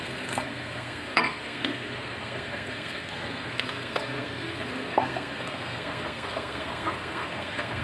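Plastic spoon stirring thick batter in a glass bowl, with occasional clicks of the spoon against the glass.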